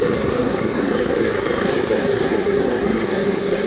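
Two farm tractors' diesel engines running hard under heavy load, a steady drone, as the tractors strain against each other hitched back to back in a tractor tug-of-war.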